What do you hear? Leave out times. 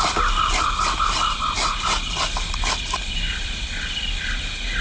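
Fresh coconut grated by hand.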